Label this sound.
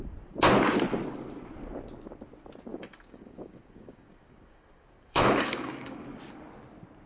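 pistol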